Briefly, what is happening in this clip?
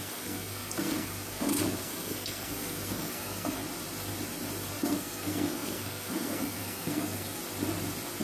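Batter-coated cauliflower pieces deep-frying in hot oil in an aluminium kadai: a steady sizzle with scattered crackles and pops.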